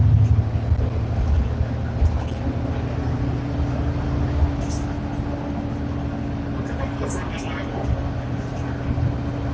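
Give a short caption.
Inside an Ikarus 435 articulated city bus under way: a steady diesel engine drone and low road rumble, the engine note stepping up and down a few times. Scattered clicks and rattles come from the bus body and fittings, with passengers' voices.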